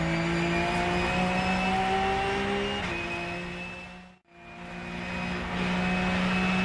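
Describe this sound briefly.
Porsche 997 GT3 Cup race car's flat-six engine heard from inside the cockpit, pulling hard up through the gears: the pitch climbs in each gear and drops back at each upshift.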